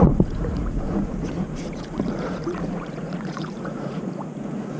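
Water swirling and lapping at the weedy bank as a hooked wels catfish moves at the surface, with a short loud thump just after the start. Faint wind on the microphone underneath.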